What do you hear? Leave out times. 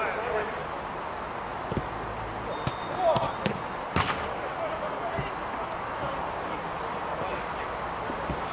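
Live sound of an amateur football game: players shouting to each other over a steady background noise, with sharp thuds of the ball being kicked now and then.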